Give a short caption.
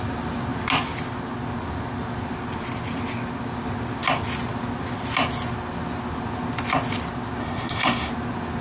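Santoku knife chopping a fresh red chili pepper on a plastic cutting board.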